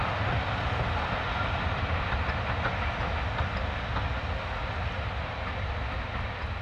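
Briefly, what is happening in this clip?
Steam locomotive hauling a train of coaches past.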